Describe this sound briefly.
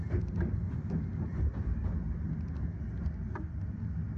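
Randen tram running, heard from the driver's cab.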